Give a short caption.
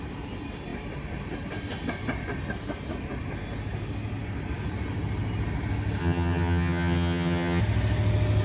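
Empty steel coal hopper cars of a freight train rolling past close by, their wheels clicking rapidly over the rail.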